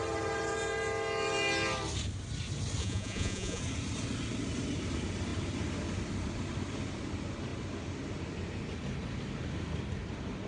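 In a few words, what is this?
freight train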